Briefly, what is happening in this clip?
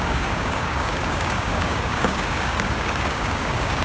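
Steady rain falling on a puddle: an even hiss with a few faint single drop ticks.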